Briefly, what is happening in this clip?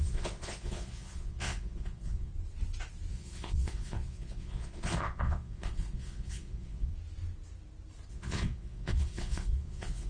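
Trading cards being flipped through and slid against one another by hand, with short sharp clicks and rustles of card stock and the torn paper pack wrapper, over a low steady hum.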